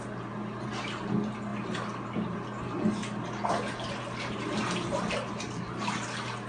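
Bathwater sloshing and splashing in a tub as a toddler moves about in it, with a steady low hum underneath.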